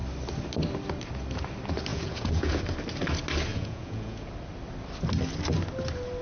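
Knocks and scuffs as a cat moves about under a wooden table and paws at a table leg: a single knock, then a quick cluster of them, then two more near the end.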